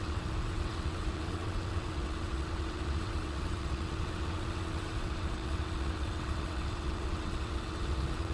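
Steady low rumble of idling engines with a constant hum above it, heard from inside a car.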